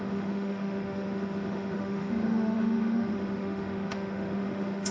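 A steady machine hum, rising slightly in pitch for about a second starting two seconds in, with a couple of faint clicks near the end.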